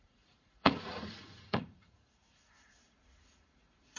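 A wooden beam knocks down onto a wooden table top and scrapes along it, with a second knock about a second later. Near the end, a steel square clicks against the wood, the first click with a brief high ring.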